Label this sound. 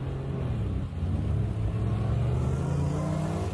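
car engine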